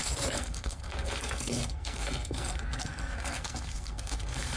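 Metal costume jewelry clinking and small plastic baggies crinkling as they are handled, in irregular small clicks with a sharper one about one and a half seconds in.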